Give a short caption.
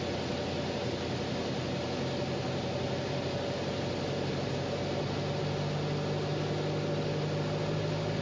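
Grumman AA-1B Yankee's four-cylinder Lycoming O-235 engine and propeller running steadily at landing power, heard from inside the cockpit with airflow noise, as the plane lands and rolls out on the runway.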